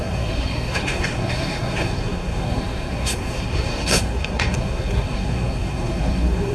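Soft clicks and ticks of a plastic mustard squeeze bottle being handled and squeezed over a knife blade, the clearest two about half a second apart near the middle, over a steady low hum.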